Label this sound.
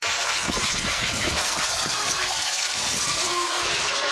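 aircraft engine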